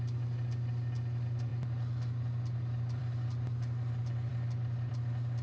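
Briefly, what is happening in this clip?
Metal lathe running with a loud steady hum while a steel bolt held in its collet is turned down. A sharp click comes just before it starts.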